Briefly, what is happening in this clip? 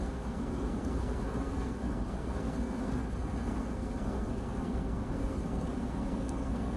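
Opel Blazer's engine running steadily with tyre and wind noise from inside the cabin, cruising at highway speed of about 106 km/h.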